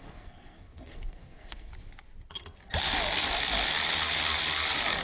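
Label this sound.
power drill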